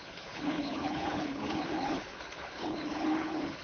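An animal's two drawn-out, wavering calls, the first starting about half a second in and lasting over a second, the second shorter one near the end.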